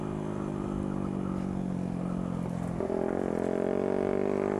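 Motorcycle engine running at a steady pitch while riding, then accelerating from about three seconds in, its pitch rising steadily.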